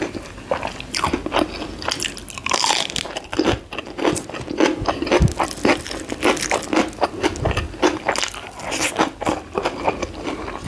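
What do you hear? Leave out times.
Close-miked eating sounds: irregular crisp crunching bites and chewing of raw vegetables with rice and sambal-covered fried egg.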